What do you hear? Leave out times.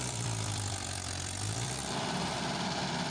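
Mahindra 555 tractor's diesel engine working hard as it hauls out of a flooded, muddy paddy field.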